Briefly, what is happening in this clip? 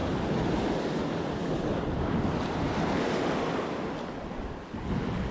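Sea surf surging over and draining off a rock ledge, swelling and easing off several times, with wind buffeting the microphone.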